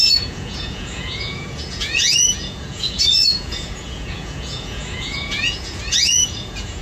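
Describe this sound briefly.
Caged red siskins calling.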